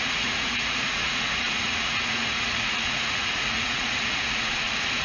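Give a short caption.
Cessna O-2A push-pull twin in steady cruise, its piston engines and propellers droning evenly under a heavy rush of wind over the wing-mounted microphone, with a steady low hum underneath.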